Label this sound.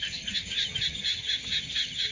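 insects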